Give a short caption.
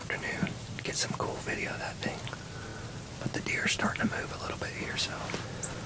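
A man whispering in short phrases with brief pauses between them.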